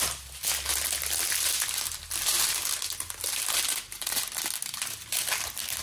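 Small plastic bags of diamond-painting drills crinkling as a stack of them is handled and shuffled through, a dense, irregular crackle.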